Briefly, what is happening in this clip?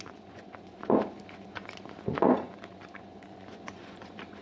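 Close-miked eating of stewed sheep's trotters with chickpeas.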